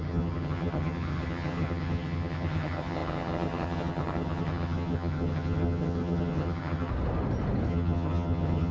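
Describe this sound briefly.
Yamaha R15 V2 motorcycle's single-cylinder engine running steadily at low revs.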